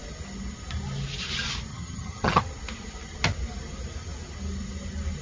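Kitchen handling sounds: a brief hiss, then two sharp knocks about a second apart, like utensils or containers set down, over a low steady background hum.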